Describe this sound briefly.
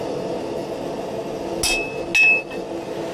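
Hand hammer striking a centre punch into a 3/8-inch round steel bar on the anvil, marking the bar.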